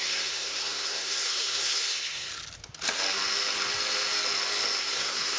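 A power tool running at a steady pitch with a high whine. It stops briefly about two and a half seconds in, then starts up again.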